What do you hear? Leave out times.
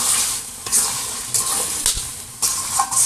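Spiced onion masala and mutton pieces sizzling in hot oil in a steel karai while a metal spatula stirs and scrapes the pan.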